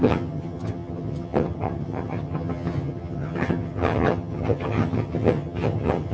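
Paper bag of dry cat food rustling and crinkling in irregular bursts as a cat noses and paws at it to get inside, over a steady low background hum.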